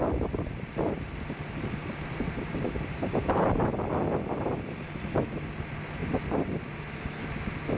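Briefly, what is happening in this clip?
John Deere tractor running a trailed JF 1350 forage harvester chopping silage.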